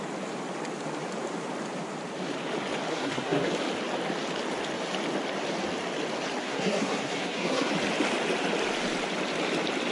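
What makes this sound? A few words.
river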